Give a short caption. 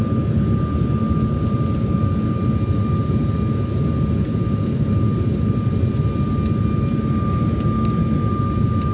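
Steady engine and airflow noise inside an airliner cabin in flight: a dense low rumble with a thin steady whine above it.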